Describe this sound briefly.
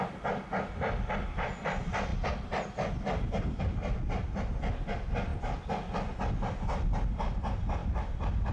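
Double-headed steam locomotives, GWR Saint-class 4-6-0 2999 Lady of Legend and LMS Ivatt Class 2 2-6-0 46447, chuffing as they approach: a fast, regular run of exhaust beats with steam hiss that grows steadily louder.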